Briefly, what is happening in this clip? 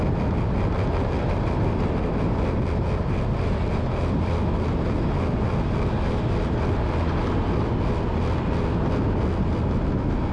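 Steady vehicle noise: a continuous deep engine-and-road rumble, with no sudden events.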